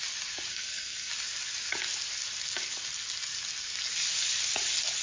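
Hot oil sizzling in a kadhai with onion, chilli and spices as mashed boiled raw banana is dropped in, with a few sharp clicks. The sizzle grows louder about four seconds in.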